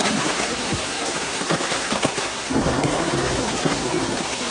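Steady heavy rain with a low rumble of thunder swelling about three seconds in.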